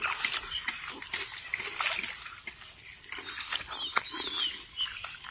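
Footsteps through wet grass and shallow puddles: a run of short rustles and splashes. A steady high-pitched whine runs behind them, and a few brief chirps come about three and a half seconds in.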